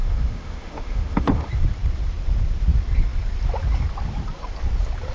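Small waves lapping and slapping against the hull of a bass boat, an uneven low sloshing, with a few short sharp knocks about a second and a second in.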